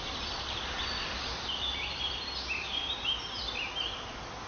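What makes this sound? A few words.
birds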